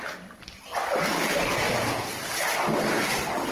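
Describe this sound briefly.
Water splashing and sloshing in irregular bursts.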